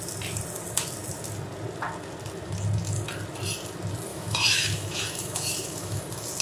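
Chopped garlic and sliced green chillies sizzling in hot oil in a frying pan, stirred with a steel spoon that scrapes across the pan. The scraping and crackling come in short bursts, loudest a little after the middle.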